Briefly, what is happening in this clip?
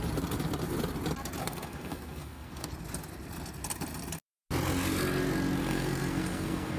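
Loaded platform hand cart rolling over asphalt: its small hard wheels rumble and rattle continuously, with the stacked books and box clattering on the deck.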